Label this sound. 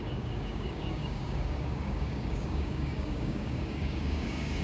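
aircraft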